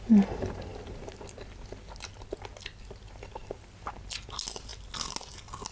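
Close-miked chewing and wet mouth sounds of someone eating sambal-coated quail eggs by hand, with light crunching and many small quick clicks. There is one short, loud, low sound about half a second in.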